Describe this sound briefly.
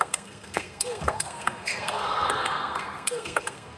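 Table tennis ball struck back and forth in a rally: quick, sharp clicks of the celluloid-type ball off the bats and table.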